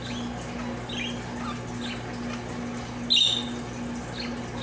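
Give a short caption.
Budgerigars chirping.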